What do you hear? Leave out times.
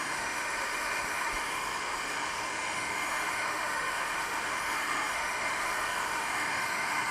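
Handheld electric blower running steadily: an even rushing hiss with a faint hum under it.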